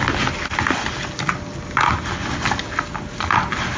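Hands stirring a bowlful of small, partly frozen latterini (sand smelt) in milk in a plastic bowl: irregular soft clicks and wet squelches, with a couple of louder ones about two and three and a half seconds in.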